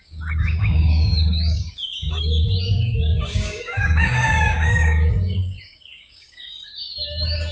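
Domestic geese and other fowl calling in short calls, with one longer call about three and a half seconds in, over a low rumble that drops away for a couple of seconds near the end.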